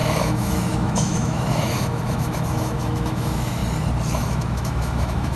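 Graphite pencil scratching faintly across drawing paper as lines are sketched, with a steady low hum underneath.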